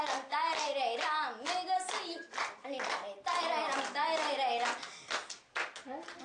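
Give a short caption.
A girl singing, with a group of children clapping along in a steady beat.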